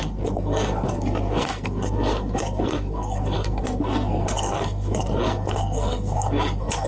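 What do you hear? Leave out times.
Soft white ice crunching as it is bitten and chewed close to the microphone, mixed with the crackle of fingers scraping and crumbling ice in a silicone bowl, over a steady low hum.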